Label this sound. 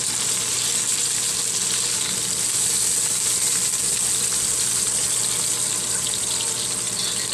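frying oil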